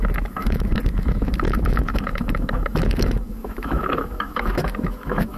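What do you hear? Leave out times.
Mountain bike tyres rolling and crunching over loose gravel and slate rock, the bike rattling and clattering over the bumps, with wind buffeting the camera microphone. The sound drops away briefly a few times.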